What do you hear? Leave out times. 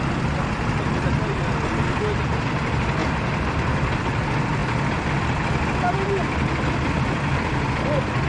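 Several rental go-kart engines idling together on the starting grid, a steady drone, with indistinct voices over it.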